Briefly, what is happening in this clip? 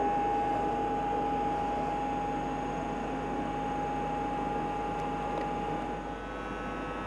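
Steady electrical hum made of several held tones, the strongest a mid-pitched tone.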